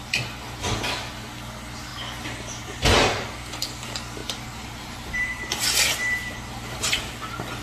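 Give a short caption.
Plates and cutlery knocking and clinking on a table during a meal.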